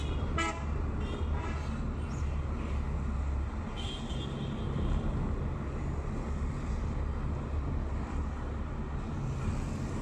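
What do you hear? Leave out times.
Steady engine rumble and tyre noise of a car driving on a wet road.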